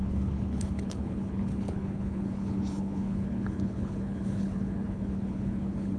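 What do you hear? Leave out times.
A steady low hum.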